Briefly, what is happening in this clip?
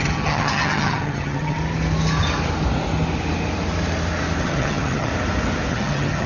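An NYPD Chevrolet Tahoe police SUV driving slowly away over wet pavement.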